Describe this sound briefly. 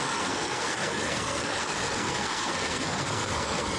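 Floodwater rushing across a submerged road: a loud, steady rush of water.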